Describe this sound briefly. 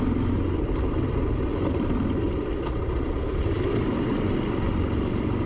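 Zongshen RX3 motorcycle's single-cylinder engine running at low revs as the bike rides slowly, its note rising and falling with the throttle, over a steady hiss of wind and road noise.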